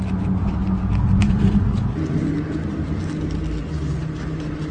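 Brittle old newspaper crackling and rustling faintly as fingers unwrap and handle it, in small scratchy crackles.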